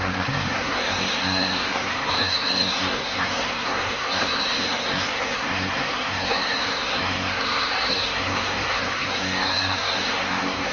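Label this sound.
ambience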